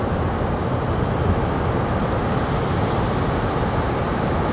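Steady rushing noise of breaking ocean surf, with a rumbling low end.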